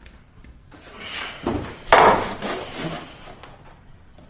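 Wood being handled on a workbench: a sliding rub and a thump, then a sharp wooden knock about two seconds in that rings briefly, and a light tap near the end.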